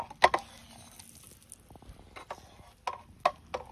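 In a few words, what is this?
blade quench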